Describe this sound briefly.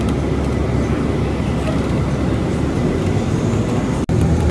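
A Siemens-built light rail train (METRO Blue Line) moving away with a steady low rumble.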